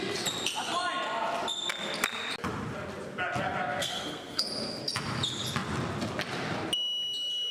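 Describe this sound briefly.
Basketball game noise echoing in a gym hall: players' indistinct shouts, the ball bouncing and short high sneaker squeaks on the court.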